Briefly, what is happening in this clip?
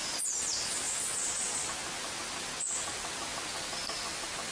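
Songbird calling.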